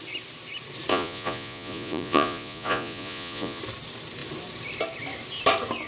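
Sliced red onions and garlic sautéing in hot olive oil in a metal pot, sizzling steadily, while a wooden spatula stirs them with repeated scrapes and knocks against the pot.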